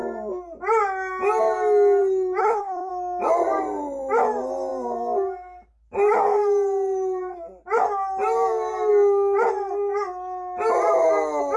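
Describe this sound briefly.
Two basset hounds howling in a long run of howls, each one sliding down in pitch, with short breaks between them and at times the two voices overlapping.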